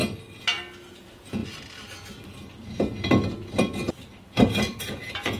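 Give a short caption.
A new cast-iron front brake rotor being handled and fitted onto the wheel hub.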